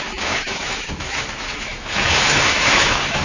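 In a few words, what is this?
sewing machine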